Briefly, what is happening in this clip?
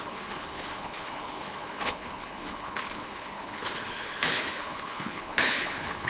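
Thin lacquered winding wire being looped and twisted by hand around a model tree-trunk blank.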